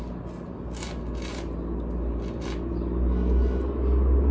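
Tarot cards being handled and drawn from the deck: a few short, soft brushing sounds over a low, steady rumble.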